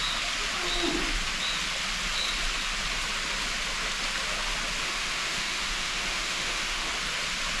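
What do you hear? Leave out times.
Steady rush of a distant waterfall, an even hiss with no break.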